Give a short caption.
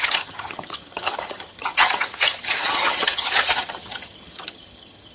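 Plastic sheets of adhesive gems and enamel dots crinkling and clicking as they are handled over a plastic storage box.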